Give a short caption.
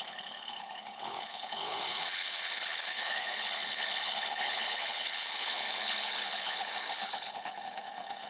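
Sachs 50cc two-stroke single-cylinder moped engine running on its stand with a steady buzz.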